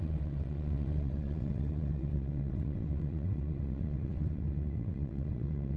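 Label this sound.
airliner cabin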